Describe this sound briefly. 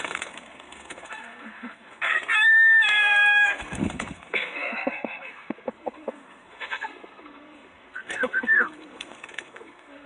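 Young pigeons flapping their wings as they flutter onto and around a hand feeding them, in repeated bursts of wingbeats with soft pigeon calls between.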